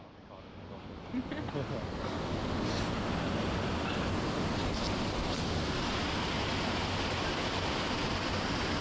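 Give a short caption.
Steady rushing of a river and waterfall in a rocky gorge, an even, continuous sound of falling water.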